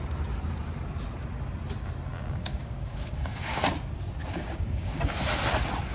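Wind rumbling on the microphone, with rustling and a couple of sharp taps as a fabric cover is tugged back over a small plywood dinghy; the rustling is loudest about four and a half to five and a half seconds in.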